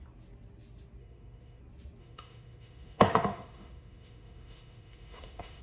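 A small ceramic bowl set down on a wooden worktop: one short clatter of a few quick knocks a little over three seconds in, with a few faint clicks of handling around it.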